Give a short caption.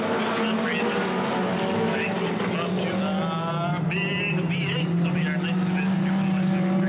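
A pack of mini stock race cars running laps on a dirt oval, several engines sounding at once, loud and continuous, their pitch rising and falling as they accelerate and lift off.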